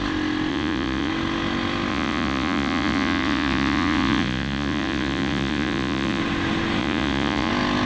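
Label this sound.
dirt bike engine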